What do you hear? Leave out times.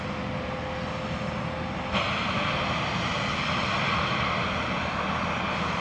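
Boeing 767 jet airliner's engines running with a steady whine and rush.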